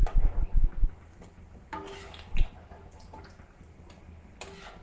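Moringa-leaf pakora batter being dropped into hot oil in a kadhai: a quick run of dull thumps in the first second and one more about halfway, over faint frying and sizzling.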